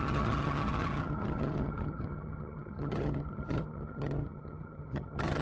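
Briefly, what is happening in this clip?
A vehicle driving along a road: loud wind rush over an onboard microphone with engine noise underneath.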